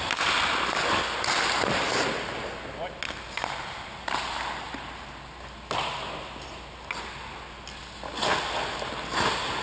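Hockey goalie's skate blades scraping and leg pads sliding on the ice in repeated bursts of hiss that ring on in the rink, with several sharp cracks of sticks and pucks.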